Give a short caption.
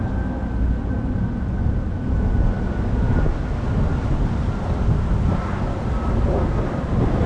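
Steady low rumble of road traffic.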